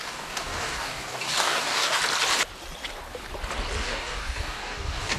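Wind buffeting the microphone over water washing at a lakeshore, with a louder second-long rush of water noise about one and a half seconds in.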